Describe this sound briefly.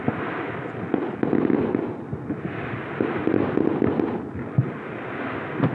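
Fireworks display.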